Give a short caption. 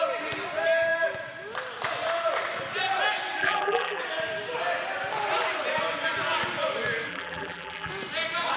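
A basketball bouncing on a hardwood gym court amid the voices and calls of players and onlookers, in a large echoing hall.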